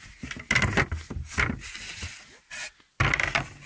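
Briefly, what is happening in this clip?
The wooden lid of a camper's under-seat storage compartment being handled and closed: a run of wooden knocks and thumps.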